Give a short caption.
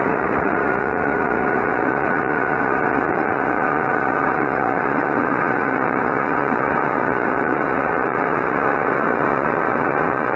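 Go-kart's small engine running steadily under way, heard from on board, its pitch dipping and rising a little through the corners.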